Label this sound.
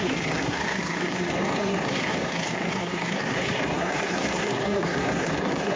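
train horn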